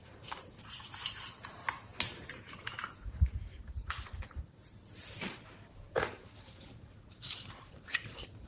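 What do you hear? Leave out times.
Glitter and sprinkles rattling and trickling out of small plastic containers, mixed with clicks and taps of plastic being handled.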